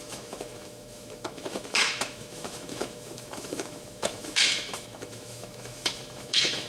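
Rattan eskrima sticks clacking together in a stick-fighting drill: light taps and knocks throughout, with three loud, sharp cracks about two, four and a half and six and a half seconds in.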